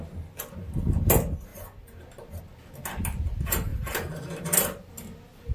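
Small steel 90-degree bolt latch being handled and positioned against a wooden door: several sharp, irregular metal clicks and taps, with rubbing and handling noise between them.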